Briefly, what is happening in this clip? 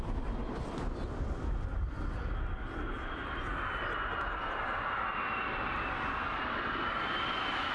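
Lockheed Martin F-22 Raptor's twin F119 turbofans on landing approach: a high, slightly wavering whine over a jet rumble that builds as the fighter nears.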